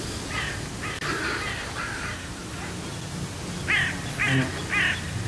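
A crow cawing: a few faint harsh calls in the first half, then three louder caws in quick succession near the end. A low thump comes with the middle caw.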